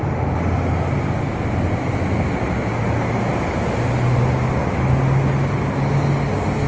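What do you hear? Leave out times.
Steady road-traffic noise.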